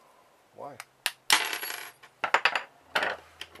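Small metal parts from a plug, brass terminals and screws, dropped and clattering onto a wooden table: a sharp click, then a louder clink that rings on briefly about one and a half seconds in, followed by a few quick clicks.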